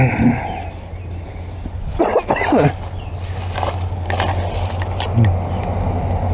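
A person coughing: a short cough right at the start, then a louder fit of two or three coughs a little past two seconds in.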